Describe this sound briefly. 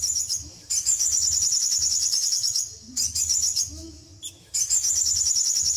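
Male olive-backed sunbird singing close to the microphone.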